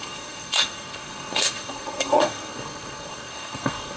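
About six short, sharp clicks at uneven intervals, made by a handheld prop being snapped and tapped during silent dancing, over faint room hiss.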